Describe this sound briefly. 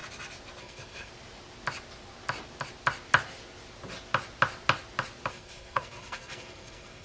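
Red colored pencil scratching on paper.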